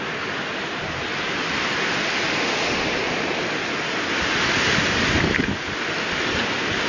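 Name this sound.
wind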